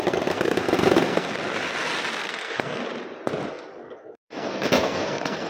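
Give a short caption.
Aerial fireworks going off in quick succession: repeated sharp bangs over continuous dense crackling.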